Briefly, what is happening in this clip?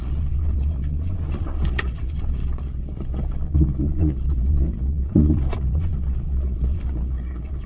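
Four-wheel-drive vehicle's engine running steadily at low revs while driving off-road, with a few sharp knocks.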